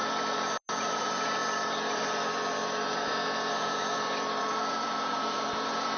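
Shoe-repair finishing machine running: a steady motor whine over hiss as the leather and crepe edge of a boot sole is smoothed on its sanding wheel and belt. The sound drops out for an instant about half a second in.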